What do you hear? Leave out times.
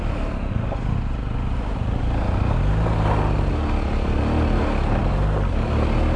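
Sinnis Terrain 125's small single-cylinder four-stroke engine pulling hard up a steep dirt climb. It revs up and down as the rear wheel spins and throws dirt.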